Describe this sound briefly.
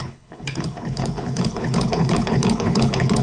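Singer 12K hand-crank sewing machine running, an evenly paced mechanical clatter with a low hum.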